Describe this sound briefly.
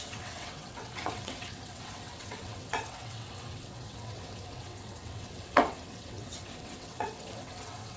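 Spatula stirring cooked pumpkin curry in a stainless steel pot.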